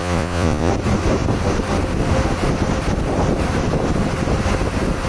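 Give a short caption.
A river boat's engine running at a steady pace, a constant low hum with a few steady tones, under the rush of wind and water as the boat moves along.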